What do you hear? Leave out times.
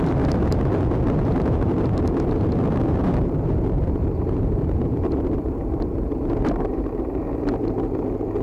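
Wind rushing over the microphone while riding an electric scooter.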